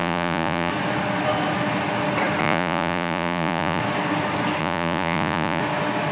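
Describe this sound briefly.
Steady hum and rush of a laminar flow cabinet's blower fan, with a few faint clicks.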